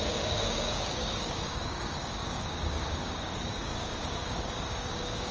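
Parrot AR.Drone 2.0 quadcopter in flight, its four electric motors and propellers giving a steady high-pitched whine, which eases a little in level a second or two in.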